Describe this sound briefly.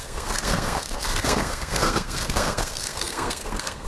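Someone biting into and chewing a mouthful of snow-like freezer frost close to the microphone: continuous dense, crackling crunches.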